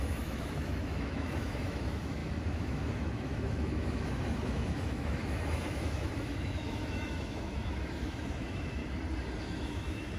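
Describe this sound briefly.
Double-stack container well cars of a BNSF intermodal train rolling past at speed: a steady, loud rumble of steel wheels on rail, with faint high wheel squeals drifting in and out.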